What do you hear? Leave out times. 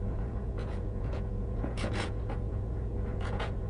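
Scattered small clicks and scratches of insulated copper wires being twisted together with combination pliers and handled at a plastic junction box, over a steady low hum.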